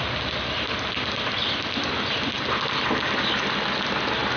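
Steady rain with scattered drop ticks, over a low steady hum.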